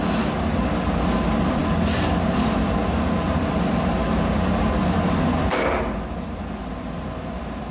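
Steady low machinery hum with light handling noises as a plastic electrical box is fitted onto a pipe, and a single sharp click about six seconds in; after the click the background hiss is quieter.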